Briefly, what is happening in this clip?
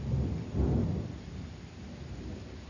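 Thunderstorm.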